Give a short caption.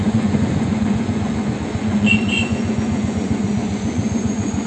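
A motor vehicle's engine running at a steady pace while driving, a constant pulsing drone.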